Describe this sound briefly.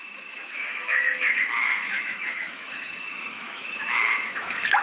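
Frog chorus.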